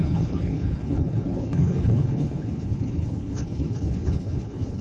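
Low, steady rumble of a moving vehicle heard from on board.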